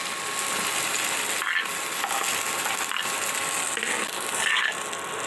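Hot oil sizzling and crackling steadily in a wok, with a few light clicks and scrapes of a metal spatula as fried cauliflower florets are lifted out.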